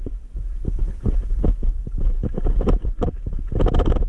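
Ride noise from an e-bike on a rough dirt and rock track: a steady low rumble on the camera microphone, broken by frequent irregular knocks and rattles as the bike jolts over stones, with a burst of them near the end.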